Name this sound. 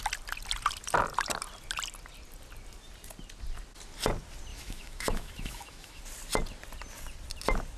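chopping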